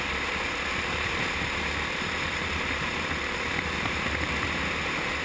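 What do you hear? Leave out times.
Four-stroke kart engine running at speed, heard from onboard with wind rush over the microphone.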